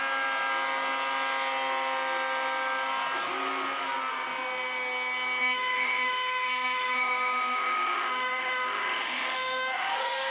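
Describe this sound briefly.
Homemade CNC router cutting a wooden guitar body: the wood router's motor spins the bit with a steady whine made of several tones, a few of which shift in pitch now and then as the machine moves.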